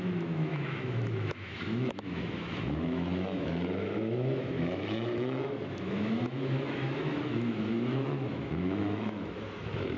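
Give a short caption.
Mitsubishi Lancer Evo VI rally car's turbocharged four-cylinder engine revving hard, its pitch climbing and dropping again and again as it accelerates through the gears and lifts off.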